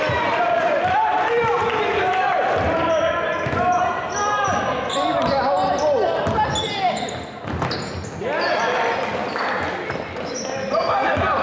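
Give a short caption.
Basketball game in a large sports hall: a ball bounces repeatedly on the wooden court as players dribble, among continual shouted calls from players and spectators.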